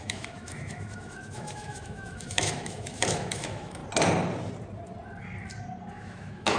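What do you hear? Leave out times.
A small metal USB drive casing being scrubbed with a wire-bristle brush and handled on a concrete floor: scattered scratching with sharp clicks and taps.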